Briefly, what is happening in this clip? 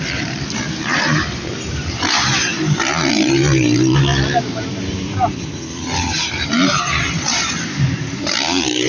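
Motocross dirt bikes racing round the track and over the jumps, their engines revving over and over, the pitch rising and falling as the riders open and close the throttle.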